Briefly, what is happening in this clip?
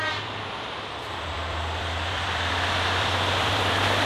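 Heavy truck engines running past under a horn that sounds two notes together.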